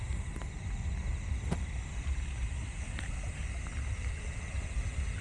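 Night chorus of crickets and other insects, a steady high-pitched trilling, over a constant low rumble. A couple of sharp clicks stand out, about one and a half seconds in and again a little later.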